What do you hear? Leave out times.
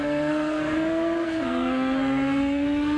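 Yamaha RD350 two-stroke twin in a Cagiva Mito racing motorcycle, revving up through the gears on track.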